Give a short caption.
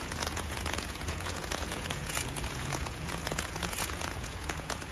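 Steady rain falling, with many small drop clicks over an even hiss and a faint low rumble underneath.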